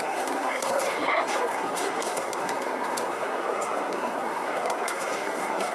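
Hands plaiting long green plant strips on the ground: scattered light clicks and rustles over a steady hiss. A short rising-and-falling call comes about a second in.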